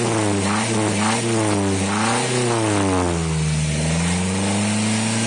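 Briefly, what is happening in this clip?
A pickup truck's engine revved up and down over and over through a newly welded-on Spoon Sport aftermarket muffler.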